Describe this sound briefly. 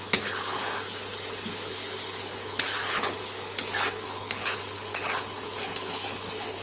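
Spatula stirring and scraping shredded potato and egg as they fry in oil in a frying pan: a steady sizzle with scattered clicks and scrapes of the spatula against the pan. A steady low hum runs underneath.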